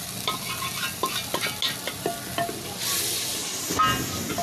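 Spiced masala sizzling in a clay handi over a wood fire, with a clatter of the steel lid being lifted off at the start, then a wooden spoon stirring and knocking against the pot; a sharp knock about three and a half seconds in is the loudest sound.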